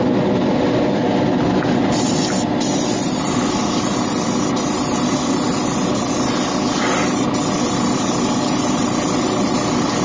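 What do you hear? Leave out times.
Airbrush spraying clear coat onto a plastic model car body: a strong hiss that stops briefly several times as the trigger is let off, over a steady machine hum.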